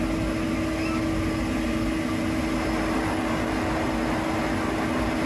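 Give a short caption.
DHC-6-300 Twin Otter's twin PT6A turboprop engines and propellers, heard from just behind the cockpit, running at low power with a steady drone and a constant hum.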